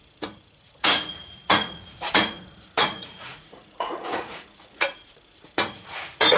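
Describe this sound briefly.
Hammer blows on a steel pipe and the pipe bender's forming die stuck to it, in a quick, uneven series of sharp metallic clanks that ring briefly, with a couple of short pauses. The blows are knocking the stuck die free of the freshly bent pipe.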